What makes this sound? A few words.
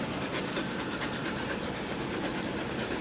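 dog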